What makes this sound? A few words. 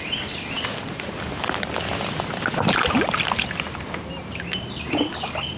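fish splash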